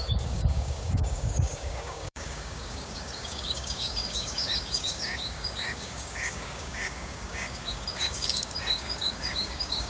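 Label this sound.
bird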